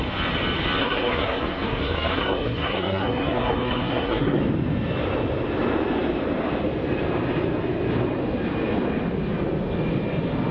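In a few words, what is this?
airplane engine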